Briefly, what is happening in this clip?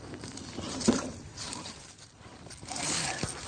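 Irregular rustling and crunching of footsteps in dry leaves and an RC crawler's tyres and body scraping over bricks and rubble, with a few sharp knocks.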